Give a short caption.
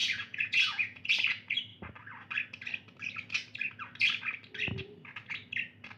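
Budgerigars warbling and chirping in fast, chattering runs.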